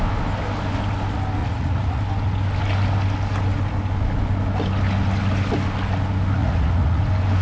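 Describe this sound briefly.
Wind buffeting the microphone as a steady low rumble, over the wash of surf.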